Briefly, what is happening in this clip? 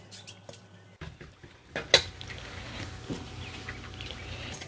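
A few sharp clicks and knocks of a utensil against a metal cooking pot.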